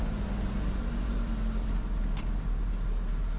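Engine and road rumble inside the cab of a Fuso Canter light truck under way, steady and loud, with a steady hum that fades out about one and a half seconds in.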